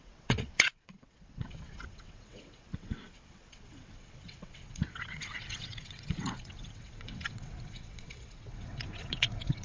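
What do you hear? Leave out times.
Underwater sound from a diving camera: scattered sharp clicks and knocks, a few of them loud.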